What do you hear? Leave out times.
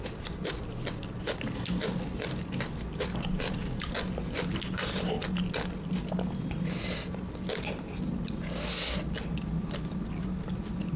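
A person eating close to the microphone.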